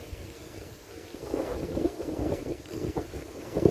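Wind buffeting the camera microphone: an uneven low rumble that gusts louder from about one and a half seconds in.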